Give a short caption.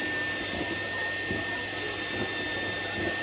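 Toy-stuffing machine's blower running steadily, blowing fluff through its metal nozzle into a plush toy: a constant rush of air with a thin steady whine over it.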